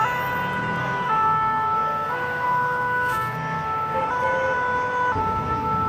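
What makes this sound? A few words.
siren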